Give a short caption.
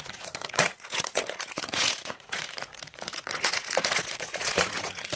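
Crinkling and rustling of a goblet's cardboard gift box and plastic packaging being opened by hand, with many small clicks and knocks throughout.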